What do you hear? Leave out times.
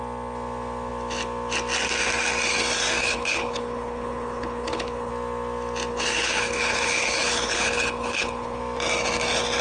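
Stihl 2-in-1 Easy File rasping across chainsaw chain cutters, filing each tooth and its depth gauge together.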